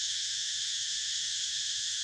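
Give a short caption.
Dense insect chorus, a loud, unbroken high-pitched drone that holds steady without pause.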